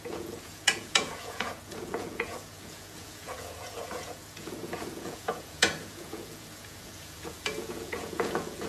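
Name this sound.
frying garlic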